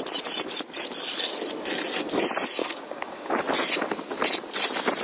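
Wire brush spun by a cordless drill, scouring rust off a rear drum-brake backing plate: its raised parking-brake shoe contact pads and the corroded cable mechanism. A harsh, irregular scraping in quick uneven strokes.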